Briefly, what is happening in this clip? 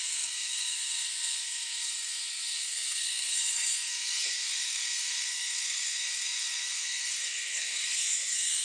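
Electric drill spinning a wool buffing pad against a car's paint and glass: a steady motor whine.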